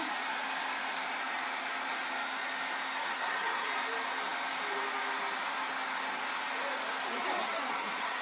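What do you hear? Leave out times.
Handheld hair dryer running steadily, blowing hot air with an even rushing hiss and a low hum.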